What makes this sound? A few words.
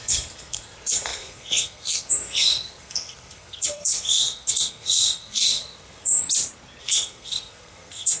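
tanager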